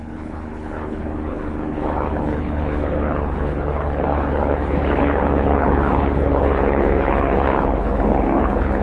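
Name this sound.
helicopter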